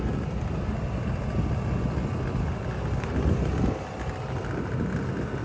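A steady, loud low engine rumble from a vehicle being ridden in, with wind noise on the microphone. It swells briefly about three and a half seconds in, then eases.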